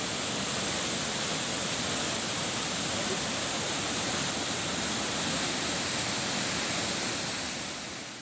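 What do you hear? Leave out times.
Waterfall in heavy flow, a swollen torrent of muddy brown water pouring over a rock ledge, with a loud, steady rush of falling water.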